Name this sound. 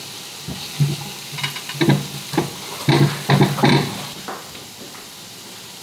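spatula stirring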